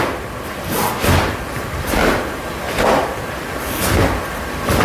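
Taekwondo form movements: about six sharp swishing snaps of the uniform and bare-foot stamps on the mat, roughly one a second, as each block and strike is driven home.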